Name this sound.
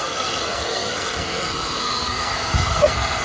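heat gun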